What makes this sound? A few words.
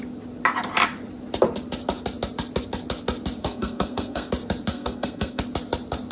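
funnel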